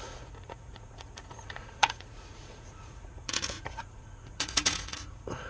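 Small hard parts being handled, making sharp clicks and short rattling clatters: one loud click about two seconds in, then quick clusters of clicks three times in the second half.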